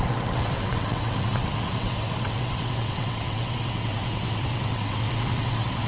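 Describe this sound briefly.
A large truck engine idling, a steady low drone that runs on unchanged.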